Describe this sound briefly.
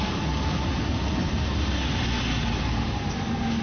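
Car driving slowly, its engine and tyre rumble heard from inside the cabin.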